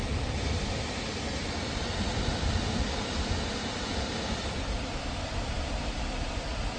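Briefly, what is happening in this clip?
Hyundai Sonata's climate-control blower fan running hard, a steady rush of air with a low rumble underneath.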